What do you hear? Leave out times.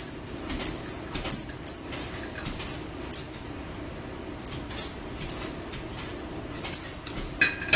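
Close-up eating sounds: chewing and lip smacks, an irregular run of short wet clicks and crackles as fish is eaten by hand.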